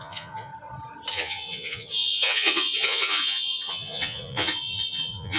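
Metal pressure cooker lids being fitted and closed: a run of clinks and knocks of lid against rim and handle. About two seconds in comes a longer scraping, ringing stretch as the lid is worked into place.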